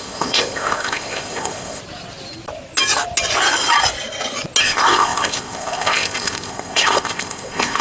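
Metal spatula stirring a wet chicken curry in a metal kadai, with sharp clinks and scrapes against the pan now and then and the gravy sloshing.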